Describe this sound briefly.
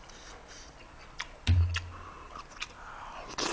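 Scattered light clicks of a metal spoon against an aluminium stew pot and a small bowl while a person eats stew.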